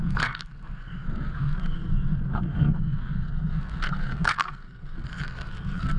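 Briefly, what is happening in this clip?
Strong wind buffeting the action camera's microphone in a loud, steady low rumble. Over it, water sloshes and splashes around a kiteboarder being pulled through choppy water by his kite, with many sharp splashes striking the camera.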